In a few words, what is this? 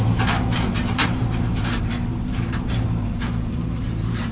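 vehicle engine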